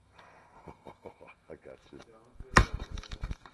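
Footsteps and shuffling through debris of old boards and litter: a quick run of knocks and crunches, building to a loud cluster of cracking wooden clatters about two and a half seconds in.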